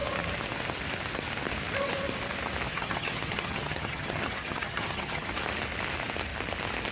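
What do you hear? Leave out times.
Steady rain falling, with many close drops ticking sharply.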